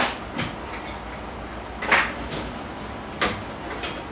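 About five short knocks and clicks at irregular intervals, the loudest about two seconds in, over a faint steady low hum.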